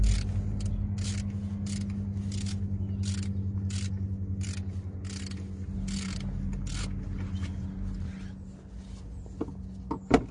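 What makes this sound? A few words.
ratchet wrench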